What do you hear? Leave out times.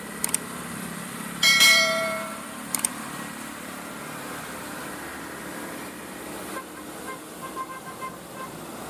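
Diesel tow trucks driving past on the road, their engines running loud.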